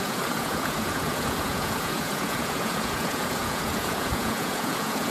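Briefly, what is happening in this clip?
Small moorland stream running over rocks.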